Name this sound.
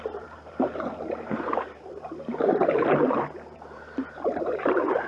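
canoe paddle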